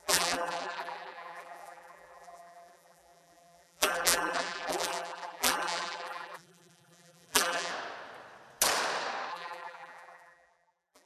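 Gunfire in a simulated attack drill: about seven sharp shots at irregular intervals, several bunched in the middle, each ringing out in a long echo for a second or more.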